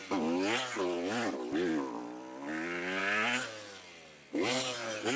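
Husqvarna TC125 two-stroke motocross engine revving up and down in short bursts as the rider works the throttle, dropping back briefly near the end before picking up sharply again.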